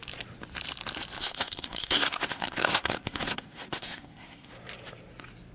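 A shiny foil trading-card pack wrapper being torn open and crumpled by hand: a dense crackle that lasts about four seconds, then a few light clicks.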